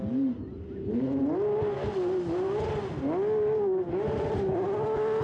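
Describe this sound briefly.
Rally cars at full speed on special stages, one after another: engines revving hard and falling back through gear changes and lifts. Tyre and gravel noise rises in places, and the sound changes abruptly several times as one car gives way to the next.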